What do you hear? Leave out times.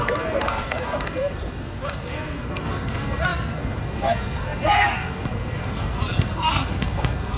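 Players shouting short calls across a small-sided football game.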